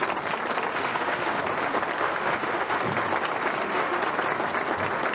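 Banquet audience applauding steadily after a speech, many hands clapping at once.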